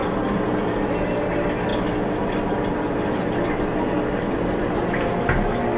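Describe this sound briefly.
Turtle aquarium's water filter running.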